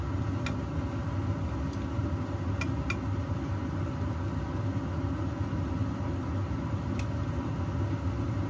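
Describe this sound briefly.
A steady machine hum with a few light clicks of metal utensils against a pan, one a little sharper late on.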